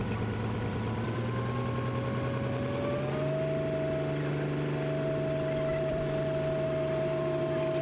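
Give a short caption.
A boat engine runs with a steady hum.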